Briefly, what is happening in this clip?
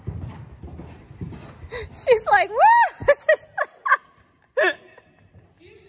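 Horse's hoofbeats cantering on sand arena footing, a run of dull, rhythmic thuds.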